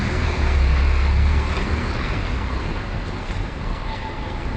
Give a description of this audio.
Traffic Sound, Old small streets, Narrow channel, Binaural recordings, Zoom H6+ Soundman OKM II